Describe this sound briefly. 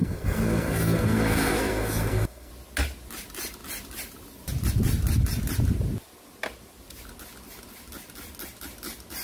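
Trigger spray bottle squirting onto rusty jackhammer parts in a metal tray, in runs of quick squirts, while steel parts are scraped, moved and set down on the tray.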